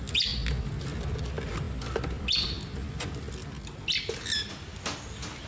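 Small parrot giving short, high chirps, four of them spread over a few seconds, with faint clicks in between.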